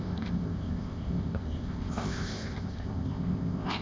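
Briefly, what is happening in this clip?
A motorboat engine drones steadily offshore.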